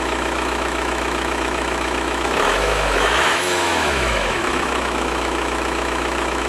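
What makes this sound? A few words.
car engine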